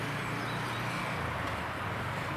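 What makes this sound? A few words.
outdoor ambience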